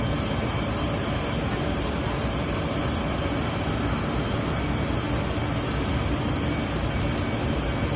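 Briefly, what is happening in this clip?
Taiwan Railways EMU500 electric multiple unit standing at an underground platform, its equipment running with a steady hum and several high, steady whines.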